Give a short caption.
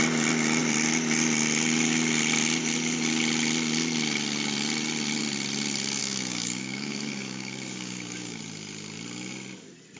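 Sonalika DI 50 RX Sikander tractor's diesel engine running steadily under load while driving a rotavator through the soil.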